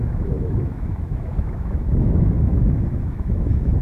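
Wind buffeting the microphone aboard a small sailboat under way, a steady low rumble, with the wash of choppy water along the Bruma 19's hull.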